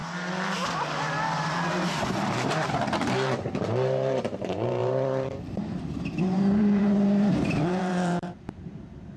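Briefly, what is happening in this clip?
Rally cars at full throttle passing close one after another, four loud passes in all. The engine note of each climbs and drops sharply through gear changes as it goes by.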